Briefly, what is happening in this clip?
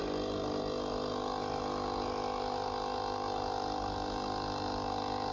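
Noon East 19-bar multi-capsule espresso machine's pump humming steadily as it pushes hot water through on a first-run cleaning cycle.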